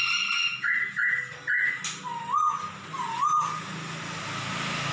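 Caged poksay (laughingthrush) calling: a held note with overtones, then three short clipped whistles and two rising whistles. From about four seconds in, a rushing noise builds up and covers the bird.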